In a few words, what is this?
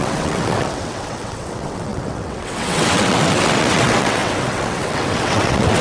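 ocean waves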